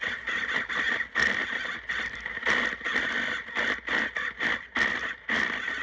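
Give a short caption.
RC snowmobile's motor and geared drive running under load, a steady high-pitched whine with a constant rattling crackle as the track churns through snow.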